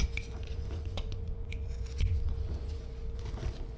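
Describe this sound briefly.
Carving knife paring chips off a stick of hard black locust (Robinia) wood.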